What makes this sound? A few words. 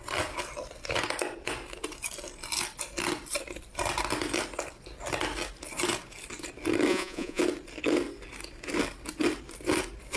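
ice chewing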